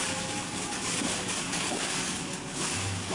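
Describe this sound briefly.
Shiny foil wrapping paper crinkling and rustling as it is torn off a present.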